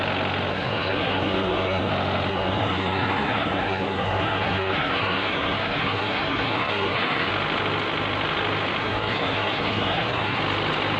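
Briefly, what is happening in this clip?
Belarus tractor's diesel engine running a PTO-driven wheat thresher: a steady engine drone under the thresher's rushing whir.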